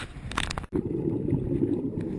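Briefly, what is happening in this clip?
Scuba diver's regulator breathing heard underwater.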